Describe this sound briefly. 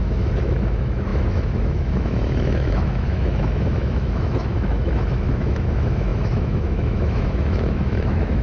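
Motorcycles running in a large parade: a steady, loud mass of engine noise with wind buffeting on the microphone.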